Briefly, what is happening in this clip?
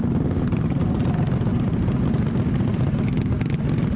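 Racing go-kart's single-cylinder Predator 212 engine running at steady low revs, unbroken and at an even level, during a yellow-flag caution.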